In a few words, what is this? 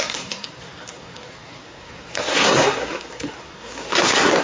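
plastic bag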